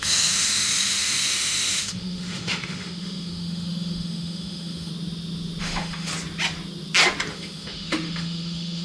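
A loud rush of air hissing for about two seconds as a tubeless mountain bike tyre is pumped up to pressure, then a faint steady hum with a few sharp clicks.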